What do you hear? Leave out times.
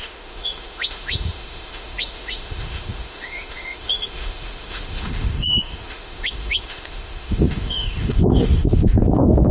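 Birds chirping.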